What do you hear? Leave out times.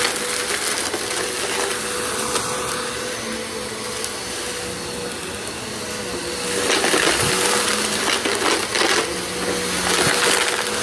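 Upright vacuum cleaner running as it sucks up a pile of small rubber bands and grit, which rattle and crunch through the machine over the steady motor hum.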